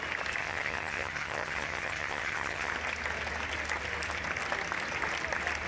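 Large crowd applauding, a dense steady clatter of many hands clapping, with some voices in the crowd.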